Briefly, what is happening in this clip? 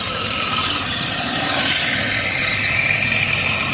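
Wood round-rod making machine running, its rotary cutter shaving a wooden pole into a round rod as the feed rollers push it through: a steady machine noise with a whine that wavers up and down as the cut varies.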